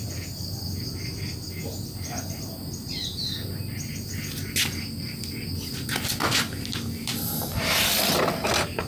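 Crickets chirring steadily at a high pitch, with a few sharp clicks about 4.5 and 6.5 seconds in and a short rustle between 7.5 and 8.5 seconds in.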